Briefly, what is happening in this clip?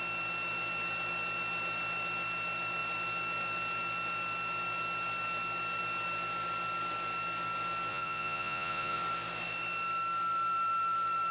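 Bench-top DC motor and generator rig spinning at steady speed above 3,300 RPM with the generator on load and charging a battery.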